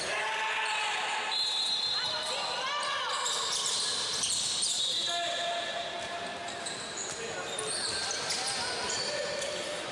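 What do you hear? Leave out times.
Basketball being dribbled and bouncing on a wooden gym floor during a game, with voices of players and onlookers calling out throughout, echoing in a large hall.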